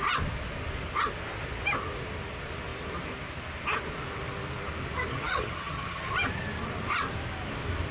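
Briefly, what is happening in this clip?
Puppies yipping and whining in short, high calls, about seventeen of them at irregular intervals, as two pups squabble over food.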